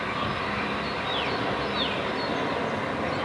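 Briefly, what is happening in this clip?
Outdoor evening ambience.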